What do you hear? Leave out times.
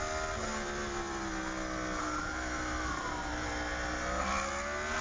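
Yamaha MT naked motorcycle's engine pulling hard. The revs climb and drop back again and again as it accelerates, shifts gears and backs off, over steady wind rush and road noise.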